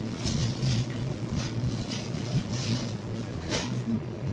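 Plastic packaging rustling and crinkling in irregular bursts as items are unwrapped, with a sharper crackle about three and a half seconds in, over a faint steady hum.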